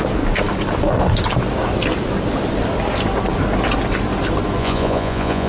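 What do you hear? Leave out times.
Close-up chewing and mouth smacking of people eating grilled stuffed tilapia by hand, with many short sharp clicks scattered throughout.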